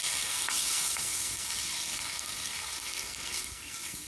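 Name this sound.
frying pan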